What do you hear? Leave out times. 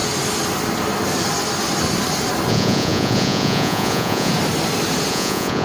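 Steady, loud din of forging-line machinery, a continuous mechanical rumble and hiss with no separate hammer blows standing out.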